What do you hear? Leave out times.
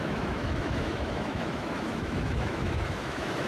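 Tropical-storm wind blowing across choppy harbour water, a steady rush of wind and waves with wind buffeting the microphone.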